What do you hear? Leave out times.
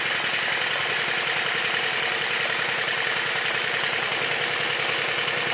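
Stuart triple expansion model steam engine running on compressed air during its running-in, a fast, even beat of exhaust and moving parts with a strong hiss.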